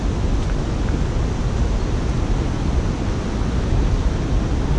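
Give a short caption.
Fast-flowing stream rushing steadily, an even hiss with a strong low rumble.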